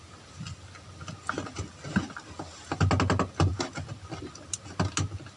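Small plastic clicks and rattles of a tight-fitting wire-harness plug being wiggled and pulled from its socket on an amplifier circuit board, with a quick run of clicking about two and a half seconds in.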